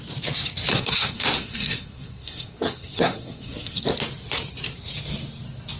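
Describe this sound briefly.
A blue foam wall piece being pulled away from where it was hot-glued in a foam maze.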